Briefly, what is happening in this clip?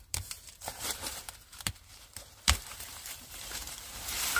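Irregular rustling and tearing, with a few sharp clicks.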